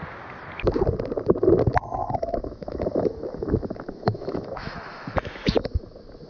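Waterfall rushing down a rock face close up, with uneven splashing and sharp knocks from about half a second in as spray hits the camera, easing off near the end.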